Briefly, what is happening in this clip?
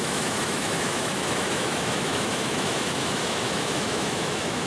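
Ocean surf.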